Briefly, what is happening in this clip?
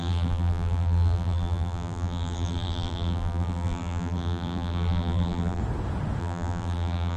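Wild turkeys calling: a few gobbles from the toms.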